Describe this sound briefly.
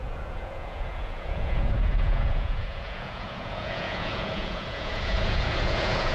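Airbus A320neo airliner on final approach, its turbofan engines' whine and rushing noise growing louder as it closes in.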